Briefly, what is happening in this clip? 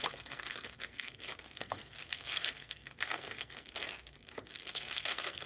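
Foil trading-card pack wrappers being torn open and crinkled.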